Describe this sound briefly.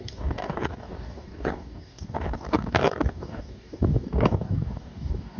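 Wind buffeting the microphone of a camera riding on a moving bicycle's handlebars, a heavy uneven rumble with scattered clicks and rattles as it rolls along the road.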